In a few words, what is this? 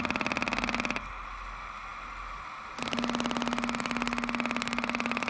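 jackhammer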